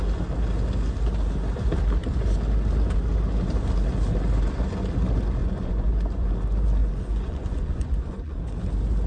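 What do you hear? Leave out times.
Inside the cabin of a 2018 Toyota 4Runner driven fast on a dirt road: a loud, steady low rumble of tyres on dirt and gravel and the engine running.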